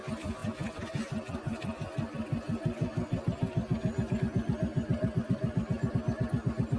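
Vehicle engine running at low speed, a steady throbbing of about eight beats a second that grows louder and more even about two and a half seconds in.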